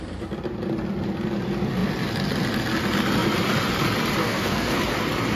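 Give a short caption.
O gauge Lionel model train running on three-rail track.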